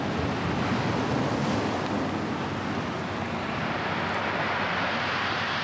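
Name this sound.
ocean surf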